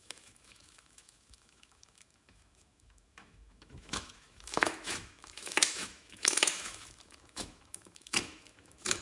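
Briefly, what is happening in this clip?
Hands squishing, stretching and pressing a large mass of glittery slime mixed with small beads, giving a string of irregular sharp pops and crackles.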